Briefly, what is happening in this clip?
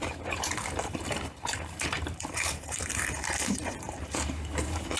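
Close-miked chewing and biting of grilled pork intestine (tumbong) off bamboo skewers: irregular wet mouth smacks and clicks.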